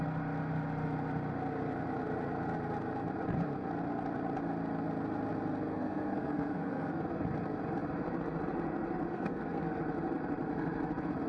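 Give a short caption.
Motorcycle engine heard from the bike itself, running steadily at moderate revs, its pitch rising and falling with throttle and gear changes as it slows off the track into the pits.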